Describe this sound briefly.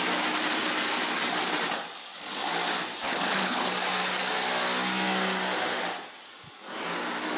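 A small motor running steadily at an even pitch, in several stretches with sudden short breaks between them.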